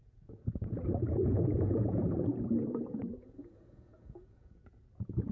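A man imitating snoring: two long, low snores, the first starting about half a second in and the second near the end.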